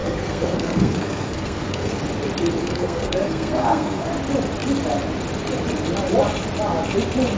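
A small servo motor in a home-built organ air-control box ticks and clicks faintly as it slides a white plastic valve plate across an air port. Faint wavering tones rise and fall over it, loudest about four and six and a half seconds in.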